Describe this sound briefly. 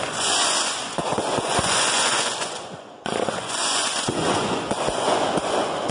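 Consumer aerial fireworks going off from the ground.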